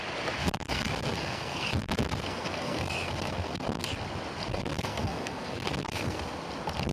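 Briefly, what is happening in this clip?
Water rushing and splashing as a kayak runs over a shallow weir and on through rippling current, with wind buffeting the microphone and a few short, sharp splashes.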